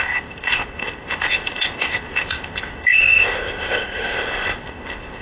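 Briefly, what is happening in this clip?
Eating sounds: a spoon clicking and scraping against a bowl while scooping mixed bibimbap rice, with chewing in between.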